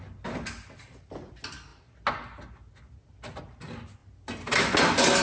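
Light metal clicks and taps as pinball coin-door parts are handled. About four and a half seconds in comes a loud clatter of sheet-metal plates knocking together, with a brief metallic ring.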